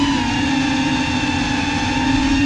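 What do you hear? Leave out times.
GEPRC Cinelog 35 cinewhoop's brushless motors and ducted propellers whining steadily in flight, the pitch wavering slightly up and down with throttle.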